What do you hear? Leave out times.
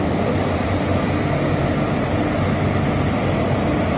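Freight train hauled by WAG-5 electric locomotives passing close by: a steady rumble of wheels on rail with a low electrical hum from the locomotives.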